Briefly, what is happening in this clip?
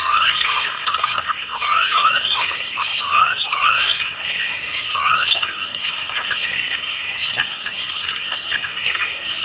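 Many birds calling, short quick rising chirps overlapping one another, over a steady high hiss.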